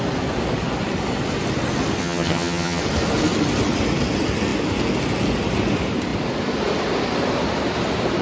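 Lionel O-gauge toy trains running on three-rail track: a steady rolling rumble of metal wheels and motors, which swells a little about two and a half to three and a half seconds in as a freight train comes out of a tunnel toward the camera.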